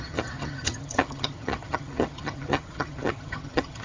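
Wet mouth clicks and smacks of a person sucking in and chewing a raw live octopus tentacle, a regular series of sharp wet clicks at about four a second.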